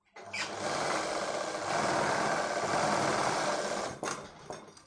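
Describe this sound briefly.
Sewing machine stitching through fabric in two runs.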